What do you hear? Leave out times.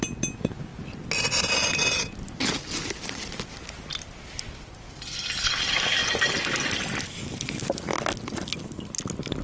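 Cooking sounds.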